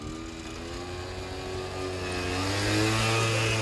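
A motor engine growing steadily louder as it approaches, its pitch rising slightly and then holding steady.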